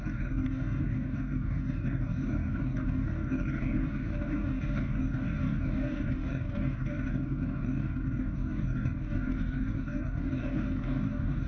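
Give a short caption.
Light aircraft's piston engine and propeller running steadily at taxi power, heard from inside the cockpit, with no change in pitch or level.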